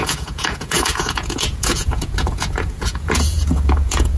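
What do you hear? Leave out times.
Origami paper being folded and creased by hand: faint, irregular crackling and rustling of the stiff sheet under the fingers.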